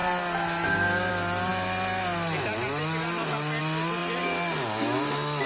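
Chainsaw cutting into a dead tree trunk, its pitch dipping and recovering about four times as the chain bogs down in the wood under load.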